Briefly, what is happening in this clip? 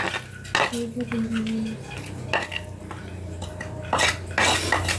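A spoon scraping and clinking against a cobek, a mortar, as ground chilli sambal and fish are pushed out of it onto rice: sharp clicks at irregular intervals with a few longer scrapes.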